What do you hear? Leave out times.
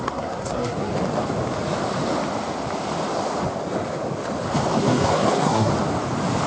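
Small sea waves breaking and washing up a sandy, shell-strewn beach in a continuous wash, with wind on the microphone.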